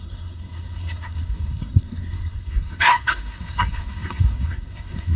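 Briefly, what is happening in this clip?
Bernese Mountain Dog puppies giving short, high yips and barks, a few at a time.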